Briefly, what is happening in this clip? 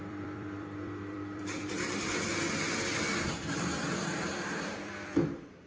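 Coconut trimming machine: a click.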